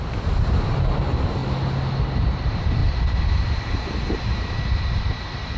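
Engines of an aircraft on approach droning steadily, heard under wind buffeting the microphone and the wash of surf.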